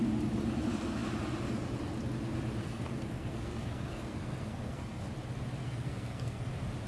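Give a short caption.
Steady rain falling during a thunderstorm.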